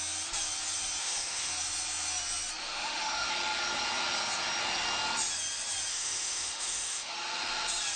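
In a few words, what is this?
angle grinder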